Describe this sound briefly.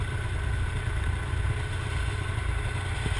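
Snowmobile engine idling steadily.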